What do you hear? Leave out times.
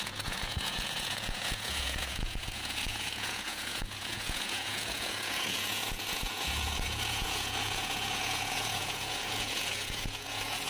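Lit sparklers crackling and spitting, with dense sharp crackles over a steady hiss.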